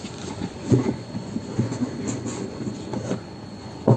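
Handling of a cardstock exploding box: faint paper rustling and light scratchy taps, then a few sharper clicks about four seconds in as its lid is lifted off.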